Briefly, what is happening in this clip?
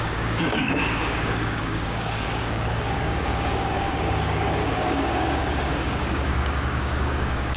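Insects trilling steadily at a high pitch over a low steady hum.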